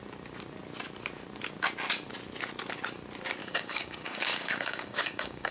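Close handling noise as a small lip-tint package is taken apart: a run of crinkles, rustles and small clicks, with the sharpest click near the end.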